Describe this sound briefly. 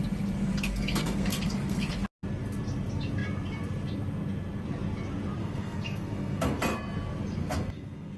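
Eggs frying in hot oil in a wok, sizzling and crackling steadily over a low hum, with a few sharper clicks.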